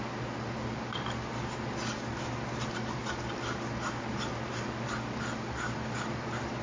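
LED light bulb being screwed into a ceramic lamp socket: a click about a second in, then a run of light ticks and scrapes from the threads, about three a second, over a steady low hum.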